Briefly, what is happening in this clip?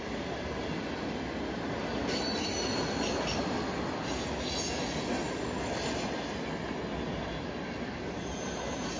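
Freight train tank cars rolling past on a curve: a steady rumble of steel wheels on rail, with thin high-pitched wheel squeal coming and going, the flanges grinding against the rail through the curve.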